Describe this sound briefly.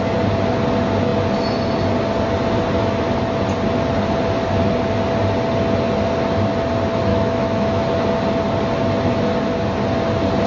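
Webster & Bennett Titan CNC vertical borer running: a steady, even mechanical drone with a constant pitched hum, unchanging throughout, and a few faint ticks.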